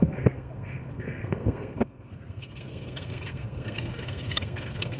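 Toothbrush bristles scrubbing inside a stainless-steel car exhaust tip, with scattered scrapes and a few sharp clicks. The loudest click comes about two seconds in.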